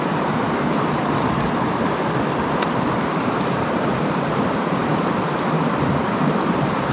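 Small mountain trout stream running over rocks, a steady rushing of water, with a single short click about two and a half seconds in.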